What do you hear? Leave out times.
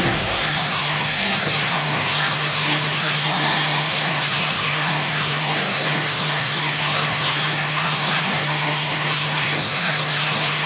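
Aquarium equipment running: a steady low electrical hum with an even hiss above it, unchanging throughout.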